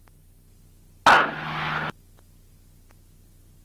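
A burst of static through the aircraft's headset intercom audio, cutting in loud and stopping abruptly after less than a second, over a faint steady hum.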